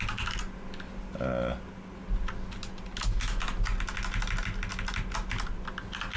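Typing on a computer keyboard: quick runs of keystroke clicks, broken about a second in by a pause with a short hum-like vocal sound, then steady typing again.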